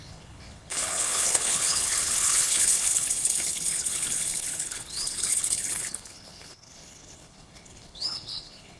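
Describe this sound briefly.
Eggs clinking into a steel pot.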